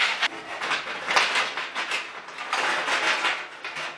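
Steel chains clattering and banging around inside an empty steel car fuel tank as it is shaken hard, a continuous jangling metallic racket that starts abruptly and eases slightly near the end. The chains are scouring loose rust and scale from the tank's inside walls.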